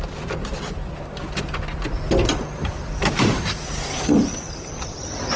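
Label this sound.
knocks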